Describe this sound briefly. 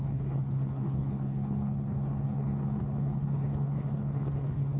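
Aprilia RS660's parallel-twin engine through a Mivv Delta Race exhaust, running at motorway speed with wind rushing past.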